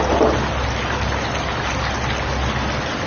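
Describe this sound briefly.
Curry simmering in an open ceramic pot on a gas burner: a steady, soft bubbling hiss.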